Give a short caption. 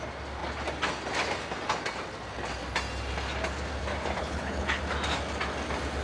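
Freight train of tank cars and boxcars rolling slowly past, its wheels clicking over rail joints.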